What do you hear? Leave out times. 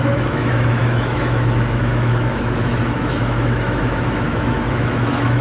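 Steady machinery hum of a rotary rice husk carbonization furnace.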